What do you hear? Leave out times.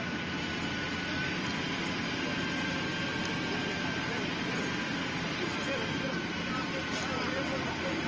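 Heavy diesel machinery running steadily amid street noise as a hydraulic excavator works on a building demolition.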